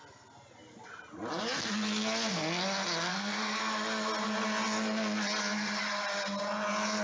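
Subaru Impreza WRC rally car, with its turbocharged flat-four, doing donuts. The engine revs up sharply about a second in and is then held at high revs while the spinning rear tyres squeal.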